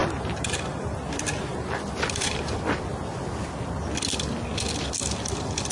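A decoy's stick cracking and clattering as he brandishes it at the dog: irregular sharp cracks, several a second, the loudest just after the start and about five seconds in.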